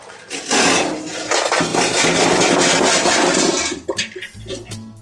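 Lit charcoal briquettes poured out of a metal chimney starter onto a steel fire pan: a loud, continuous rattling clatter of coals tumbling and sliding, which dies down about four seconds in.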